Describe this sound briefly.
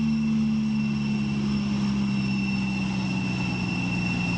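Machine noise from a parked jet airliner and its ground equipment on the airport apron.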